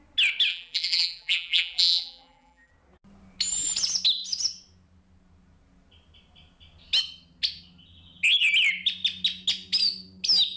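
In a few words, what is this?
bird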